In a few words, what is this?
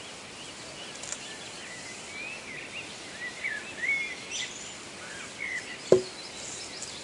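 birds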